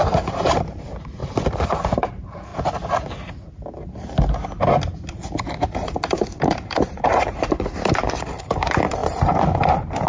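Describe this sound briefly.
Hands handling a Hot Wheels blister-card package, with scattered taps and rubs.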